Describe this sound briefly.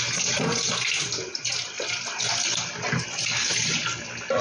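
Shrimp curry simmering in a pan, the coconut-milk sauce bubbling with irregular pops and a few louder splashes.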